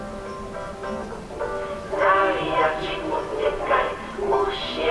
Trenčín-Kubrica, Slovenská republika - Scary Tale
Haunted by an aching fairy-tale broadcasted through the one street of the allegedly quaint hamlet, I find shelter at the local drinking den. Occasional villagers stopping by appear to confirm the premise’s role as a haven, where an ostensibly permanent special offer of Borovička for 40 cents is promising relief.
Trencin-Kubrica, Slovakia, 7 December 2013